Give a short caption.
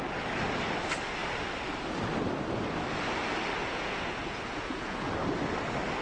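Baltic Sea surf washing onto a sandy beach, a steady rush of breaking waves, with wind buffeting the microphone.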